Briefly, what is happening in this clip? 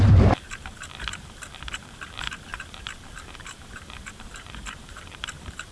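Audio from an underwater camera towed behind a trolling boat: a faint steady water hiss with many small, irregular crackles and clicks.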